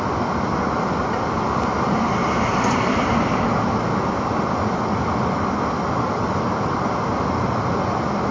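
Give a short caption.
A steady low rumble inside a stopped car's cabin, typical of its engine idling.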